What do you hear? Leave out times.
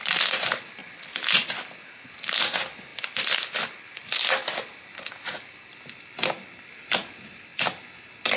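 Homemade blue glue slime being squeezed, stretched and pressed by hand, making wet crackling pops and clicks as trapped air bubbles burst.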